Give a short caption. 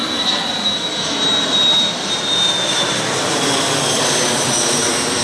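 Twin-engine jet airliner climbing out after takeoff and passing overhead, its engines at climb power growing louder. A high whine slowly falls in pitch as it goes by.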